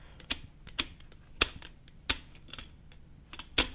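Screwdriver tightening the terminal screws of a plastic electrical switch board: irregular sharp clicks and ticks as the tool and screws knock against the plastic, the loudest near the end.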